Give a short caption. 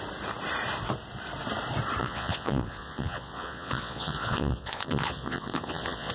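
Car rolling slowly over stone paving, heard from inside the cabin: a steady low road noise with irregular knocks and rattles.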